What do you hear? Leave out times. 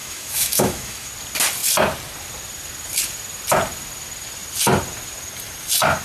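Knife chopping food on a cutting board.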